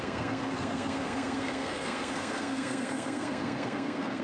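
A double-stack intermodal freight train rolling along the rails as its last cars move off: steady rolling noise with a constant low hum.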